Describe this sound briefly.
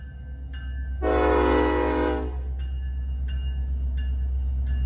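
BNSF 9129 diesel locomotive sounding its multi-chime air horn over the low rumble of the moving train: one long blast, two shorter blasts and a brief final toot.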